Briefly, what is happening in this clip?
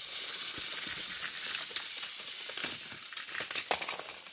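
Battery-powered Thomas & Friends toy train engines coupled head to head on plastic track, their small electric motors and gears whirring as they strain against each other, with scattered clicks and rattles of the plastic trains and track.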